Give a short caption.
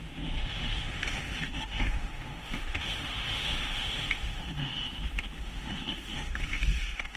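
Skis sliding and turning through sun-softened off-piste snow: a steady hiss and scraping with a low wind rumble on the helmet camera's microphone.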